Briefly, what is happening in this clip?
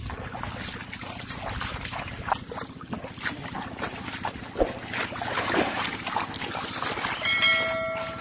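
Shallow muddy floodwater splashing and sloshing as hands and knees churn through it while grabbing for catfish, many quick splashes one after another.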